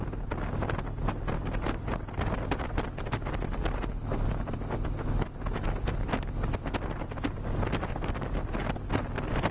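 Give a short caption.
Heavy wind buffeting the microphone on a motorcycle at highway speed, over the low steady drone of a Harley-Davidson engine.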